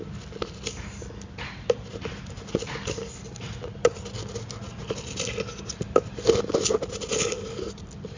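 Metal spoon scooping and stirring through granular propellant grains in a plastic bucket: irregular crunchy rattling and scraping with sharp clicks, busiest about six and a half to seven and a half seconds in.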